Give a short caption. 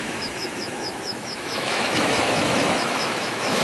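Shallow waves washing in over sand, with a bird giving a rapid series of high chirps through most of it.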